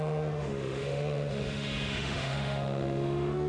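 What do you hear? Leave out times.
Several Stock 90 class pit bikes racing, their small engines revving up and falling off over and over as the riders accelerate and slow for corners, with more than one bike heard at once.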